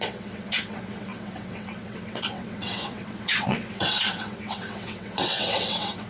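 A steel spoon clicking and scraping on a stainless steel plate as fried rice is scooped up, with eating sounds: scattered light clicks, then two longer, louder scrapes about three and a half and five seconds in, over a faint steady hum.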